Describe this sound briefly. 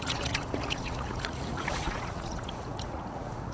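Water lapping and sloshing against a kayak hull as a hooked musky tows the kayak along, over a steady low rumble.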